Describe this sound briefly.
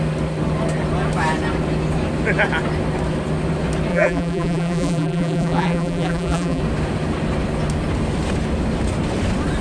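Steady drone of a coach bus's engine and road noise, heard from inside the passenger cabin while the bus drives along, with faint voices over it.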